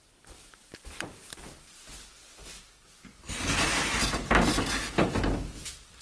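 A fusuma sliding door on a closet is slid open along its wooden track, a rumbling slide of about two seconds starting about three and a half seconds in. A few light knocks come before it.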